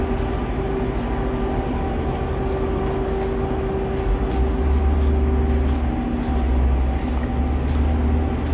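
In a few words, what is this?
vehicle engine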